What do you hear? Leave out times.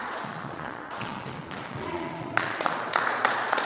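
Table tennis ball clicking back and forth off paddles and table during rallies, with voices in the background.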